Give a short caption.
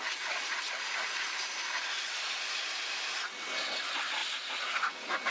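Metro dog-hair dryer blower running with a steady rushing hiss and a faint high motor whine. It is blasting leaf and grass debris out of a lawn-tractor engine's cooling fins.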